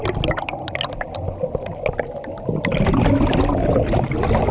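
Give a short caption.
Scuba regulator breathing heard underwater.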